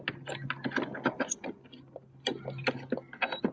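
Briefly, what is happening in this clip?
Turnbuckles and a steel securing chain clicking and rattling as the turnbuckles holding the outboard trolley are turned and loosened: a quick, uneven run of small metallic clinks.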